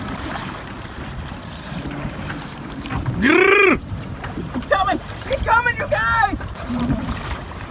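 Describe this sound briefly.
People shouting and whooping on the water.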